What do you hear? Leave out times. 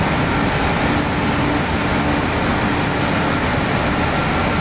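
Cotton waste recycling machine running: a row of multi-cylinder fibre-opening units driven by electric motors through V-belts and chains, making a steady, dense mechanical noise with a few faint steady tones in it.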